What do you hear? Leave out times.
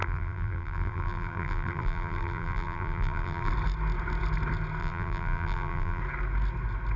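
ATV engine running under load on a muddy trail, its pitch rising and falling with the throttle.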